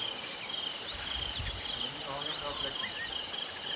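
Riverside insect chorus: a steady high buzz with a slower pulsing chirp beneath it, a few short whistled glides over the top, and a brief low rumble between one and two seconds in.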